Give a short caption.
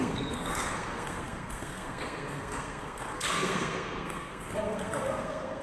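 Table tennis balls clicking off paddles and the table during rallies in a large sports hall, many short sharp hits at irregular intervals, with a few voices.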